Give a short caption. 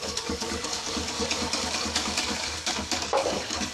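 Metal wire whisk beating crêpe batter in a bowl, its wires rapidly scraping and clicking against the bowl.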